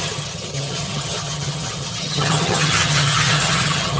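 Tap water running into a stainless-steel sink, growing louder and fuller about two seconds in.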